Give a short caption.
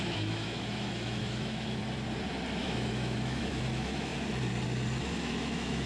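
Diesel engine of a Case 851EX backhoe loader running with a steady low hum.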